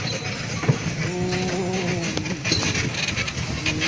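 Horse-drawn carriage moving along: hoof clops and clinking harness over a steady rolling noise, with a short pitched sound for about a second midway.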